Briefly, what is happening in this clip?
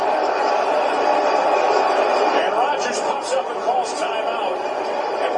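A football game broadcast playing from a TV: a steady stadium crowd din.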